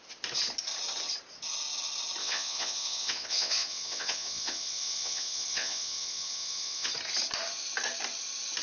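1917 Ford Model T four-cylinder flathead engine catching after hand-cranking about half a second in, faltering briefly, then running steadily with scattered sharp pops and clicks.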